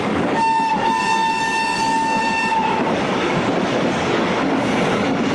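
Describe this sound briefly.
FS Gr. 740 steam locomotives hauling a train past at close range, a loud steady rush of running gear and wheels on the rails.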